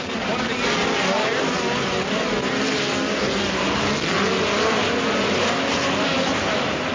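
Engines of several dirt-track midget race cars running flat out in a close pack, their overlapping pitches rising and falling as they go around the oval.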